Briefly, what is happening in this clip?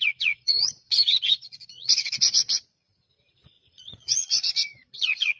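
Kapas tembak (a bulbul) singing loudly in a cage.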